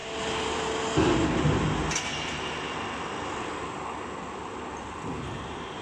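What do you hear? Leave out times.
Log debarking machine with spiked rollers running as logs are fed in by hand, with knocks of wood on the machine.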